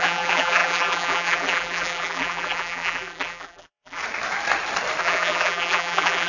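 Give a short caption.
A crowd applauding.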